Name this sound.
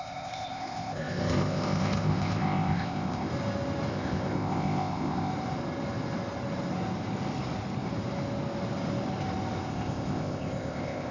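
railroad crossing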